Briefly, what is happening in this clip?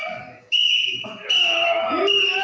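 People's voices in a large hall.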